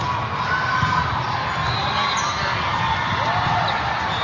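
Din of a volleyball tournament hall: balls being hit and bouncing on many courts, shoes squeaking on the sport-court floor, and a babble of players' and spectators' voices, all echoing in the large hall.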